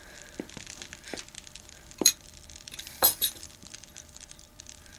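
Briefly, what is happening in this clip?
Glass or china clinking.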